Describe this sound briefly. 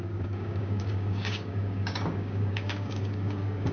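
Kitchen food-prep handling: scattered clicks and short crinkling rustles of plastic wrap on a head of greens, over a steady low hum.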